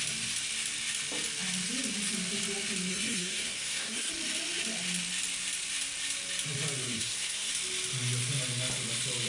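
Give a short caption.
Battery-operated tin toy farm truck running: a steady high whir from its small electric motor and gears, with an uneven lower chatter from the mechanism.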